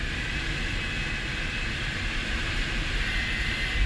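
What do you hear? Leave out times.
Steady rush of air streaming past a glider's canopy in flight, heard from inside the cockpit.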